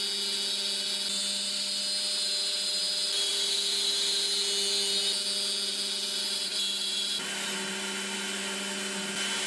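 Makera Z1 desktop CNC mill's spindle running steadily while a small end mill cuts aluminium on a contour pass around the outer profile of a knob. The sound is a steady machine whine, and its tone shifts about three-quarters of the way through.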